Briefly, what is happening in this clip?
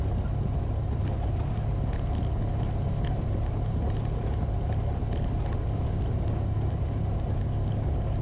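Polaris RZR 900 Trail side-by-side's twin-cylinder engine running steadily under way, heard from inside the open cab.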